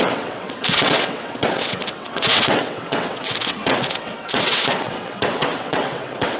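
Aerial firework shells bursting in quick succession: sharp bangs about two a second, with crackle and hiss between them.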